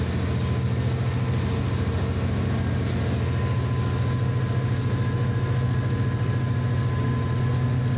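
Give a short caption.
Henschel diesel locomotive's engine running steadily, a constant low drone with a fine regular pulse, heard from inside the cab.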